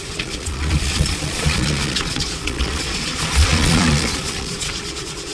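Wind rubbing and buffeting on the microphone of a housed action camera mounted on an outboard motor, with a low rumble that swells about three and a half seconds in.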